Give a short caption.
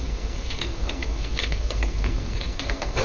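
Computer keyboard typing: a string of irregular key clicks, over a steady low hum.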